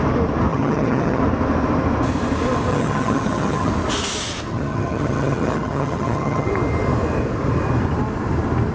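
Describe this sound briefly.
Pakistan Railways GEU-40 diesel-electric locomotive's diesel engine running steadily at close range with a deep rumble.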